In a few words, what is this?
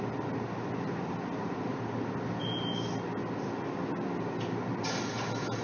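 train doors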